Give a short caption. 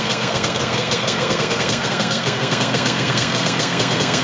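Vespa scooter's two-stroke engine, fitted with a Quattrini M200 cylinder kit, running steadily while the scooter stands still, with a rapid, even beat of firing pulses.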